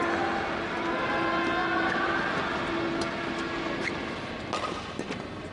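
Badminton hall ambience: a burst of crowd noise at the very start drops to a murmur over a steady held tone. About four and a half seconds in comes a sharp crack of a racket striking the shuttlecock as a rally begins, followed by a few lighter ticks.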